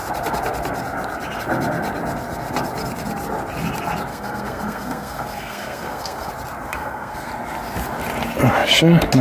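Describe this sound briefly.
Steady hand scrubbing on a metal hive number plate to rub off stubborn marker ink.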